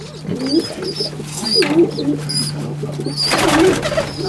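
Fantail pigeons cooing in repeated wavering calls, with a burst of wing flapping about three and a half seconds in.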